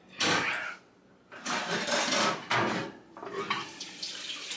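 Oven door opened and a metal broiler pan pulled out over the rack, clattering and scraping metal on metal. The loudest clank comes about half a second in, with another sharp knock near the middle.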